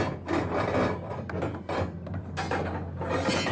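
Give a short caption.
Steel rebar scraping and clinking as a vertical bar is slid down through the plastic webs of stacked insulated concrete form blocks, rubbing past the staggered horizontal bars. It comes as a run of uneven scraping strokes.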